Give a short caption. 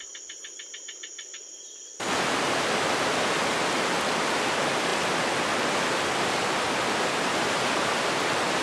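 Insects calling at dusk, steady high trills with a rapid pulsing call over them.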